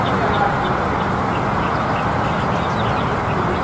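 Steady outdoor background noise with a low rumble like wind on the microphone, and a bird chirping in short, high notes repeated about three times a second.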